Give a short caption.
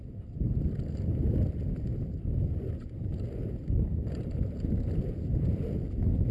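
Specialized Stumpjumper FSR mountain bike descending a dry, corrugated dirt trail: wind buffeting the camera microphone over a dense rumble and rattle from the tyres, chain and frame hammering over the bumps.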